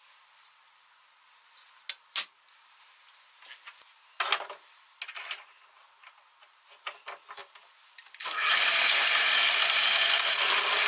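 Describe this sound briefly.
Small metal clicks and knocks as a steel hex nut is handled and clamped in a machine vise.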